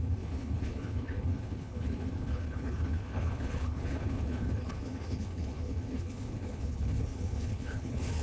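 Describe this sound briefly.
EMD GL18B locomotive heard from its cab: the EMD 8-645 two-stroke diesel and the rails give a steady rumble throughout.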